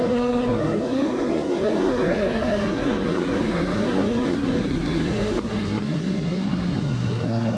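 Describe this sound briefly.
Sport motorcycle engine heard from on board, its pitch rising as the throttle opens and falling as it is rolled off, several times over, with wind rushing past.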